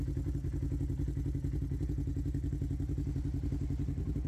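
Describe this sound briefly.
Polaris off-road vehicle engine idling steadily through a custom stainless twin-pipe exhaust.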